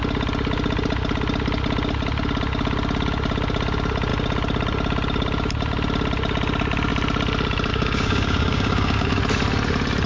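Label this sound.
outboard motor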